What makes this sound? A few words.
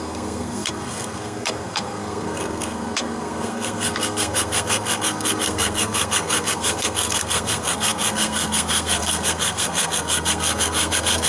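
hand saw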